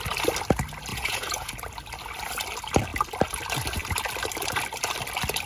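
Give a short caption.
Water from a garden hose pouring steadily out of the open end of a cut PVC kitchen drain pipe and splashing onto the ground. The water is flowing back out around the hose because the line downstream is still clogged with hardened grease.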